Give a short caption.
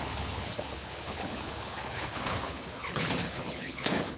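Pneumatic passenger doors of a LiAZ 5292 city bus closing: a hiss of compressed air.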